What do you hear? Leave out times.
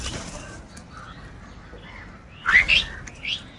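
House crows and pied starlings calling around a food bowl.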